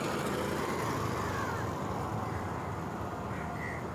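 A motorbike passing close by: its engine and tyre noise swell to a peak about half a second in, then fade away over the street's steady traffic hum.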